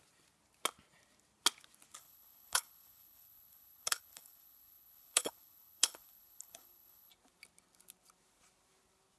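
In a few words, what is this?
twigs snapping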